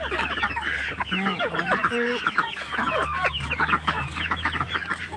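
A backyard flock of chickens clucking and calling over one another in a constant, busy chatter: hungry birds waiting to be fed.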